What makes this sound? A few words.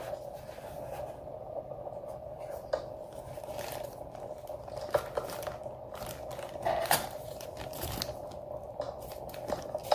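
plastic bag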